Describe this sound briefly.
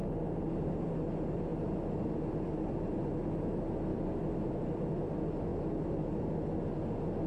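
Steady cabin drone of the Daher TBM 960's turboprop engine and propeller in flight, heard from inside the cockpit. It is even and unchanging, a low hum with a few steady tones in it.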